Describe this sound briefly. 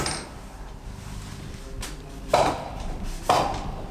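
A few short clinks, knocks and rattles of small hard objects being handled.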